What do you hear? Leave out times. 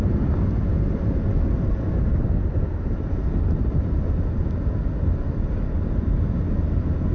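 Wind buffeting a motorcycle-mounted microphone, with a Kawasaki ZX-6R's inline-four engine running at road speed underneath.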